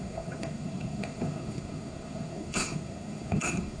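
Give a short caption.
Small hand chisel cutting notches in a thin wooden kumiko strip.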